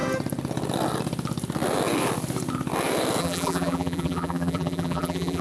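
A toy monster-truck ambulance splashing into a tub of water, in a few splashes about a half, one and a half and two and a half seconds in. Under them runs a steady, rapidly pulsing, engine-like buzz.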